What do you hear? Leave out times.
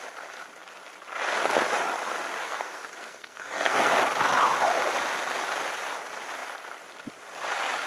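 Skis carving turns on groomed snow.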